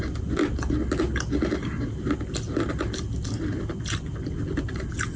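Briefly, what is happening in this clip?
A person biting and chewing a piece of hard edible chalk.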